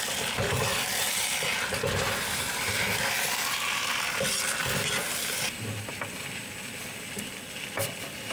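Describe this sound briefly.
Food sizzling in a pot on a propane camp stove while a utensil stirs it, clinking and knocking against the pot many times. The sizzling hiss changes in strength abruptly several times.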